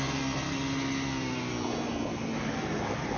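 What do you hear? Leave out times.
ATV engine running as the quad is ridden along a dirt trail.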